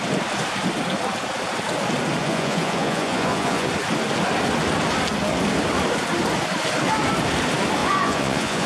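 Steady rushing, splashing noise of harbour water, with no clear engine note.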